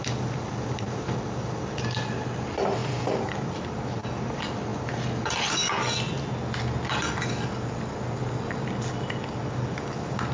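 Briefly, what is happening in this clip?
Metal spoon stirring a tempering of dals and mustard seeds frying in oil in a small stainless steel pan, scraping and clinking against the steel. The clinks are scattered.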